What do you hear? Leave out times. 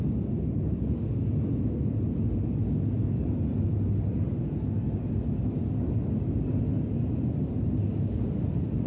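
Steady low rumble of a vintage R1/R9 subway train standing in the station with its equipment running, holding an even level throughout.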